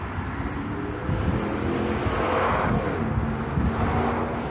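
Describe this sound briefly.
The 2007 Chevrolet Silverado 1500's 5.3-litre V8 engine running.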